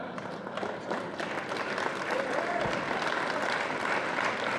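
Audience applauding, growing louder over the first two seconds and then holding steady.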